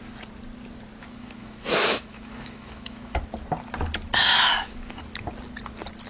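A short, sharp sniff about two seconds in, then faint clicks and a brief rustle around the middle as her hand works at the paper lid of a cup of instant ramen, over a low steady hum.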